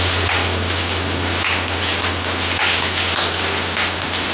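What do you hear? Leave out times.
Steady low hum of a ship's interior.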